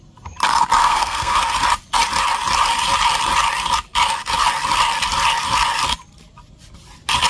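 Hand-cranked coffee grinder grinding roasted coffee beans, the burrs giving a steady crunching scrape as the handle turns. The grinding breaks off briefly twice and pauses for about a second near the end before starting again.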